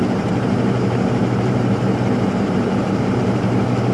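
A truck engine idling steadily, an even low hum with no change in speed.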